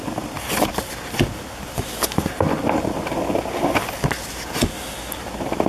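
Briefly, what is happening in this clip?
Panini hockey stickers handled close up.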